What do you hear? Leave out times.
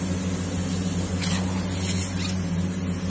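Airbrush spraying white paint.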